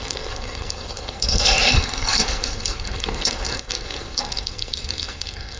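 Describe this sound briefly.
Spring rolls sizzling as they deep-fry in oil in a steel kadai, with a wire-mesh skimmer scraping and clinking against the pan as the rolls are turned and lifted out.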